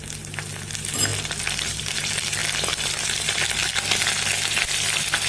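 Curry leaves and fennel seeds frying in hot oil in a cast-iron kadai, a steady sizzle that grows louder about half a second in.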